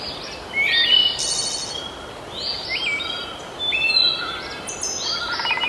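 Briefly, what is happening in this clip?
Several birds singing and chirping at once, a steady stream of short overlapping whistles and chirps, some sliding in pitch, over a faint even background hiss.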